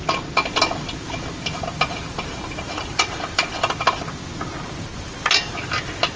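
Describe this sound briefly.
Chrome lug nuts being spun by hand onto the wheel studs of a Mitsubishi Lancer's alloy wheel: a run of small, irregular metallic clicks of nut on thread.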